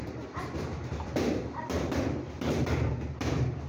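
Boxing gloves striking pads and bags in a busy gym: a run of irregular thuds, over the hubbub of voices.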